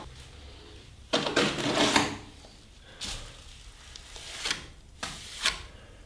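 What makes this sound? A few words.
plastering trowel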